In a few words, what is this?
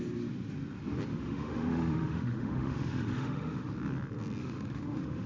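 dirt bike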